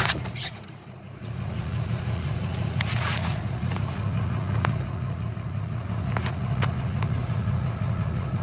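A turbo-diesel pickup truck's engine running at a steady idle, heard from inside the cab, briefly quieter about half a second in. A few light clicks and knocks sound over it.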